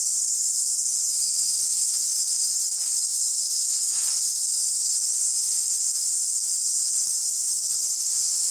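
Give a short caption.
A dense chorus of insects making a loud, steady, high-pitched drone, with a few faint clicks now and then.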